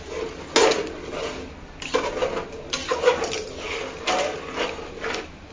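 Metal spoon stirring chicken and thick frying masala in an aluminium pressure-cooker pot, with irregular scrapes and knocks against the pot, about six over several seconds.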